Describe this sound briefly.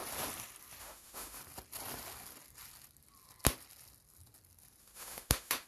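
Bubble wrap handled and popped by hand.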